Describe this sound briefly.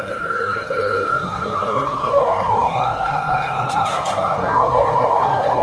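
Several ambulance sirens sound at once in a slow wail, each rising and falling in pitch out of step with the others.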